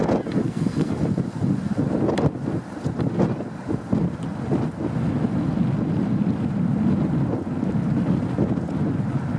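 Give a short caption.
Jet airliner engines heard from beside the runway during a landing roll, with wind buffeting the microphone.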